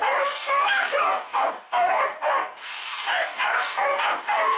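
A dog barking repeatedly, about two short barks a second, with a brief pause about halfway through.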